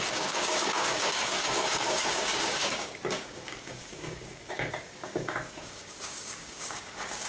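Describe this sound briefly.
Wooden spatula scraping around the rim of a Teflon-coated frying pan, loosening an omelette from the non-stick surface.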